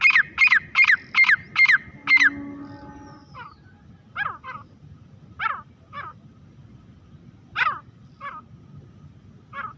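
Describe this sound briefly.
Grey francolin calling.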